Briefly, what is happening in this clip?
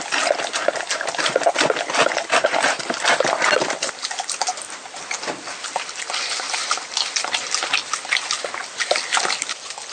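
A dog eating a wet minced raw-fish mixture from a glass bowl, with quick wet chewing, smacking and lapping clicks.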